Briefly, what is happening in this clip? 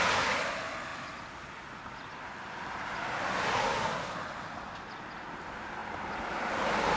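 Cars passing by one after another on a street: four passes, each rising and fading, over steady traffic noise.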